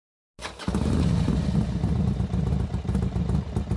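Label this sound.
motorcycle engine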